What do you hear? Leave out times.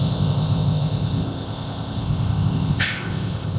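Footsteps on a grass lawn as someone walks, over steady insect chirping.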